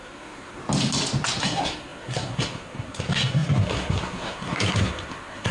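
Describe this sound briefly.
A cat scrambling and pouncing after a laser dot.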